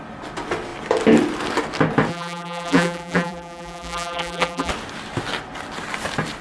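Disposable diaper rustling and crinkling as it is handled and unfolded, with a few sharper clicks and knocks.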